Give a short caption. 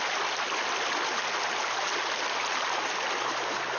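Shallow rocky creek running over stones.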